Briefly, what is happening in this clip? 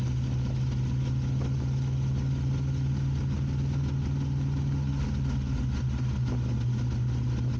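Yamaha Super Ténéré XT1200Z's 1200 cc parallel-twin engine running at a steady, even pitch while the motorcycle rides through heavy rain. A faint hiss of rain and spray lies under the engine.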